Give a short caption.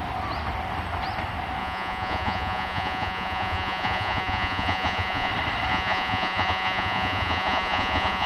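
A JR Suigun Line diesel railcar train (KiHa E130 series) running along the line at a distance, its engine and wheel noise growing steadily louder as it draws nearer.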